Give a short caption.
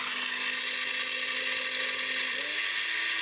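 Geepas electric juice blender's motor running loudly on a test run after a blown fuse was replaced, showing the repair has worked.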